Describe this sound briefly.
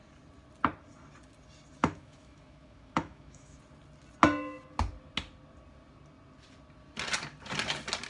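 Dough being handled in a stainless steel mixing bowl.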